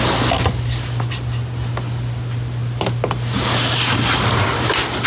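Close handling noise: fabric rustling against the microphone and a few sharp clicks, the loudest near the end, over a steady low hum.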